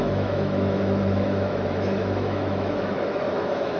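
A steady low hum, its deepest tone dropping away about three seconds in.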